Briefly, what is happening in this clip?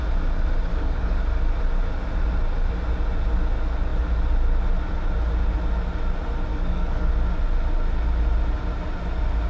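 A steady, deep rumbling drone with many sustained tones layered above it, unchanging throughout: a low, vehicle-like ambient soundtrack of the sort a metro train makes, laid over slow-motion footage.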